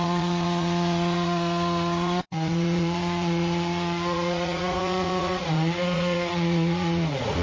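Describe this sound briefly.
Stihl two-stroke chainsaw at full throttle cutting through a large log. The engine note dips sharply and recovers again and again as the chain bogs down under load in the wood.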